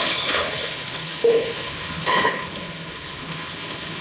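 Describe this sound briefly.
A metal spoon clinking and scraping against metal cookware as thick chicken curry is spooned out of a saucepan and spread over boiled rice in an aluminium pot.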